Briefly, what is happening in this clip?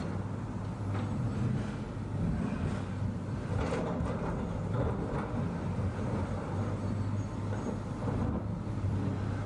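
Heavy construction machinery running: a steady low engine drone with a few sharp knocks and clanks now and then.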